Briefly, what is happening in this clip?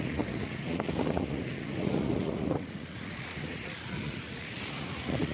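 Wind buffeting a phone's microphone in uneven gusts, over the wash of surf on a beach, with indistinct voices of people around.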